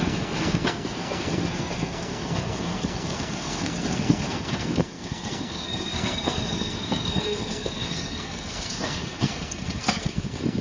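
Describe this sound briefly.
Passenger railcars rolling past, wheels clicking over the rail joints with a steady rumble.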